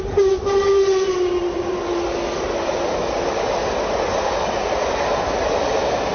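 A train horn sounding one long note that sinks slightly in pitch as the train passes, then fades into the steady noise of the train running by.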